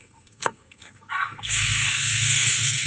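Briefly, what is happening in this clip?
Aerosol can of foam engine cleaner spraying.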